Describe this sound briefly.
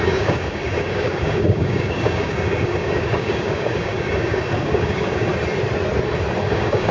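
Open-top sulfur hopper cars of a freight train rolling steadily past: a continuous rumble of steel wheels on rail with scattered clicks as the wheelsets cross the rail joints.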